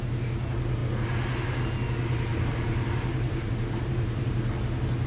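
Steady low mechanical hum and drone from household machines running together in the background: a washer, a clothes dryer and a 3D printer.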